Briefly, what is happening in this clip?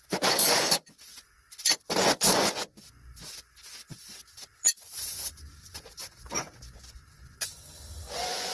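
Workshop noise.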